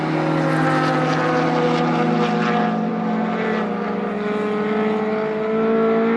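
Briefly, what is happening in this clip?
Engines of several racing saloon and hatchback cars at speed on a circuit, their notes overlapping as cars follow one another. The pitches climb under acceleration and fall away repeatedly as the cars shift gears, brake and pass by.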